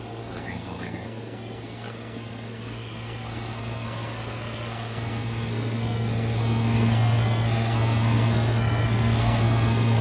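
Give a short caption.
LG 8000 BTU window air conditioner running: a steady low hum from the compressor and fan with a rush of airflow.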